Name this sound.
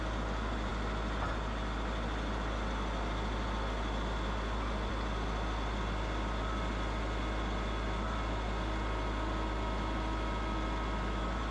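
tractor engine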